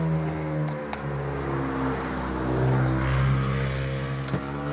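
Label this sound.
vehicle engine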